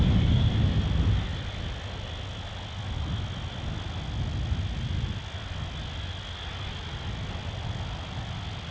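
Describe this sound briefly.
Military jet engine noise.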